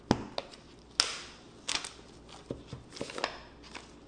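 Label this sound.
plastic wrap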